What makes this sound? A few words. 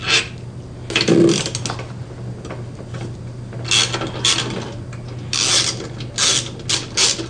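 ratchet wrench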